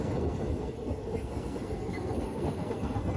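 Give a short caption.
Train running along the rails, its wheels clicking over the rail joints in a steady clickety-clack.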